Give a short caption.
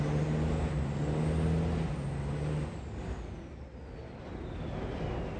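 A river cargo boat's engine running steadily, its pitch shifting a few times, with a higher whine that rises and falls.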